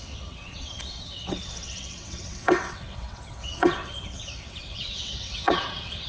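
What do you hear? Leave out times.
A large kitchen knife chopping through mushrooms and potatoes onto a thick wooden cutting board.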